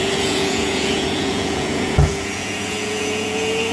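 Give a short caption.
Kärcher WD 6 P wet/dry vacuum running steadily, its motor tone dipping and rising slightly as the nozzle takes up debris. Crumpled tissues and plastic wrap crackle and rattle as they are sucked into the hose, in many short clicks.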